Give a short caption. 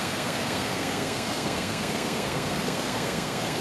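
Rain-swollen river in flood rushing past, a steady, even rush of fast water.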